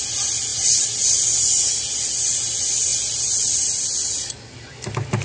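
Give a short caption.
Airbrush spraying at a low pressure of about 20 PSI.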